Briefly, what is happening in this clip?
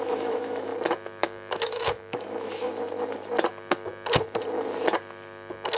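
Loudspeaking Telephone No. 2A's loudspeaker on an open line.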